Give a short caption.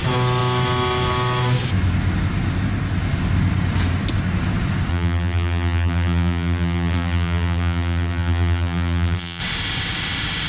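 A WFL M60 Millturn CNC machine cutting metal, a steady machining noise.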